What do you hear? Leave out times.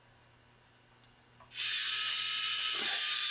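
Hobby King small-size alloy electric retract system on a hexacopter.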